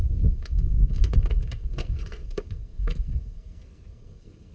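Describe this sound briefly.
Tools and small metal hardware being handled and set down.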